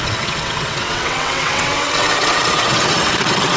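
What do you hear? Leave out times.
Electric hand whisk whirring as its twin beaters whisk thin pancake batter smooth in a glass bowl.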